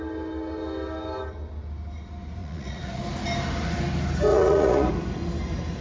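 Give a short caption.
Horn of a CSX GE CW44AC diesel locomotive sounding several blasts for a road crossing.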